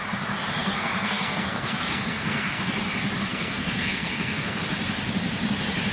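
Steam locomotive running with a train, a steady hiss of steam and running noise growing louder as it approaches.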